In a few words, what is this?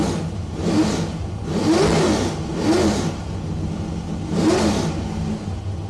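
car engine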